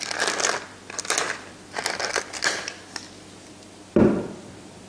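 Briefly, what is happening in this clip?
Pepper mill grinding black pepper in three short crunchy bursts.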